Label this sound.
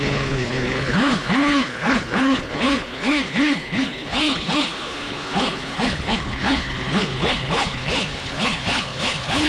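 nitro RC engine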